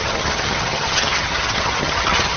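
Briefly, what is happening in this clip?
Steady heavy rain, with scattered sharper drops or taps standing out now and then.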